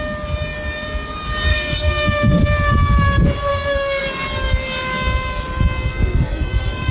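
Brushless Emax electric motor and propeller of an RC FPV plane whining in flight overhead, one steady high tone whose pitch falls slowly as the plane passes. Low gusts of wind rumble on the microphone a few seconds in.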